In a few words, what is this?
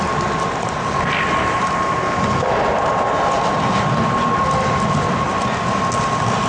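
ice skates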